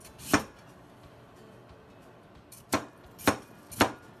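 Chinese cleaver chopping a white radish into roll-cut chunks on a cutting board: one chop about half a second in, then four chops about half a second apart near the end.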